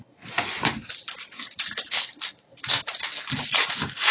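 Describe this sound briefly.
Foil wrapper of a 2013 Panini Certified football card pack being torn open and crinkled by hand, in crackling bursts.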